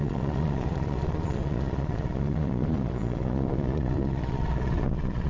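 Motorcycle engine running steadily as the bike cruises at an even pace, heard from the rider's seat.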